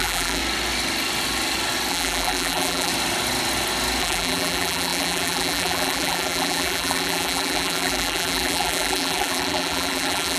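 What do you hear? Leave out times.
Steady mechanical hum of a short-path wiped film distillation unit in operation, its vacuum pump and wiper motor running together, with a steady high-pitched whine on top.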